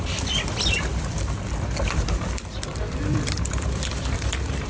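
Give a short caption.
A flock of house crows cawing over and over while feeding.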